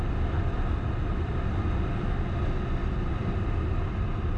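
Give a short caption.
Bajaj Dominar 400's single-cylinder engine running at a steady speed while riding, with heavy wind rush on the microphone.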